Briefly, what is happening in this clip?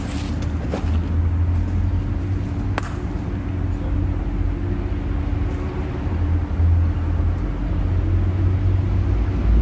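Steady low rumble of road traffic on a nearby bridge, rising and falling slightly, with a faint steady hum.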